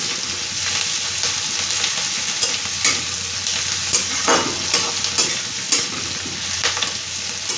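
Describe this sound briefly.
Sliced onions sizzling in hot oil in an iron kadai, with a metal ladle scraping and clinking against the pan as they are stirred.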